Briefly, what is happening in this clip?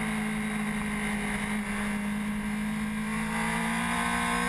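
Honda CBR1000RR's inline-four engine running hard at high revs at speed on a track, heard close from the fuel tank. The engine pitch eases and climbs again several times through the corners.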